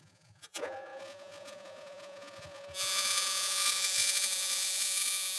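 A polishing machine's motor starts up about half a second in and runs with a steady hum. About two and a half seconds in, a knife blade is pressed against the spinning polishing wheel, giving a loud, even hiss. The hiss stops shortly before the end as the blade comes off the wheel.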